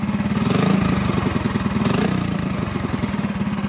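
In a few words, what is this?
go-kart engine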